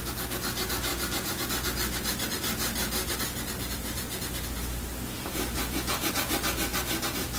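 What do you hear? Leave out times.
Colored pencil scratching back and forth on paper in continuous shading strokes, over a low steady hum.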